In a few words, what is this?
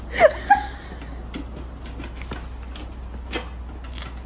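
voice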